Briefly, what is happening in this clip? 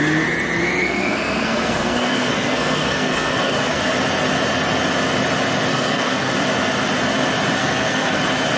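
Electrolux EKM3407R stand mixer's motor running at its top speed (speed 6), loud, at about 83–84 dB on a meter 30 cm away.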